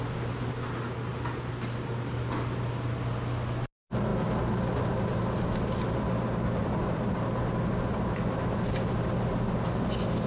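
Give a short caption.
Steady low mechanical hum, like a motor or fan running.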